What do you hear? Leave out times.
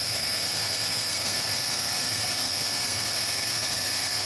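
General Electric J79 axial-flow turbojet running steadily in an engine test cell: a loud, even rush with a high, steady whine above it that does not change.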